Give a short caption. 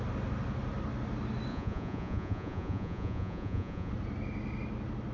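LNER High Speed Train led by a class 43 power car with its MTU diesel engine running, moving along the line with a heavy low hum and rail noise.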